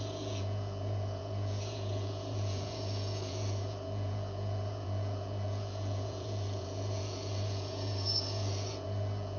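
Belt sander running with a steady hum while a steel watch-bracelet link is ground against its abrasive belt; the rasping of metal on the belt comes and goes as the link is pressed on and eased off. A short sharp click about eight seconds in.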